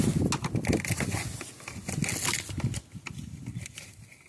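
Gloved hands forcing a wire under the rubber seal and plastic trim at the base of a Jeep's windshield: rubbing and crackling handling noise with a few sharp plastic clicks. It dies away over the last two seconds.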